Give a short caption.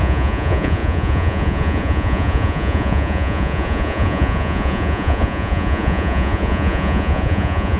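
Steady road noise inside a car's cabin at highway speed: tyres on the bridge deck with a low rumble underneath, unchanging throughout.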